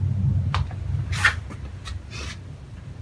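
A paintbrush scrubbing paint on a watercolour palette: a few short brushing strokes, the loudest about one and a half seconds in, over a low steady hum.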